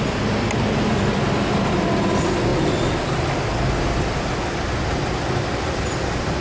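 Steady street traffic noise, a rumble that swells over the first few seconds and then eases, with a single light click about a second in.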